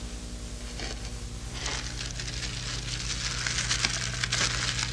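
Leafy branches rustling and crackling as they are handled, loudest about three to four and a half seconds in, over a steady low hum.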